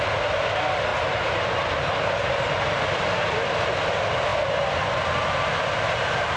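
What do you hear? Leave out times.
RAF Nimrod's four Rolls-Royce Spey turbofans at takeoff power on the takeoff run.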